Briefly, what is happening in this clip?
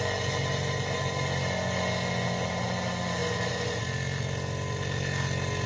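Wet glass saw cutting a sheet of stained glass.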